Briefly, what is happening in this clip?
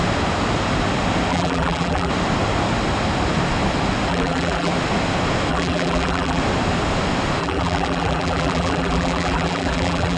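Waterfall pouring onto rocks: a loud, steady rush of falling water.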